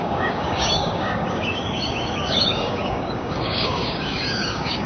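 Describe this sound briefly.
Several wild birds calling in a dawn chorus over a steady low background noise.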